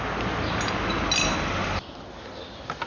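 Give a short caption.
Metal parts and hand tools clinking as they are handled in a car's engine bay: a few sharp, ringing metallic clinks over a steady hiss.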